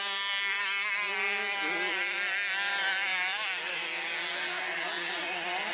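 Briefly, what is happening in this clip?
Several motocross bike engines running at once, their pitches rising and falling over one another as the riders throttle on and off.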